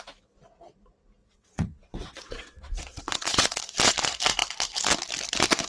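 A Topps Chrome trading-card pack's foil wrapper being torn open and crinkled by hand. A knock comes about one and a half seconds in, and the dense crinkling starts about halfway through.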